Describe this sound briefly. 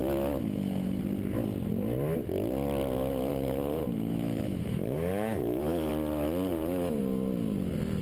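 Pit bike's single-cylinder four-stroke engine, heard close from on board, revving up and dropping back over and over as it is ridden hard round a minicross track.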